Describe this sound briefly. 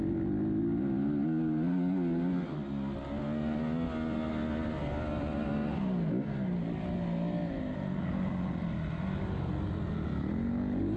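Motocross bike engine heard from on board, its revs climbing and falling again and again as the rider accelerates, shifts and backs off, with a few short lulls when the throttle closes.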